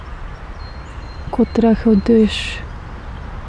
stump, little island, river drava, melje - sitting poem
spoken words, sunday spring afternoon
Malečnik, Slovenia, 6 April 2014